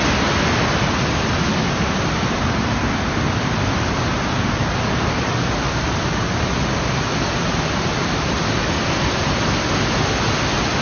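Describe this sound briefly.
Steady rushing noise of a waterfall's falling water.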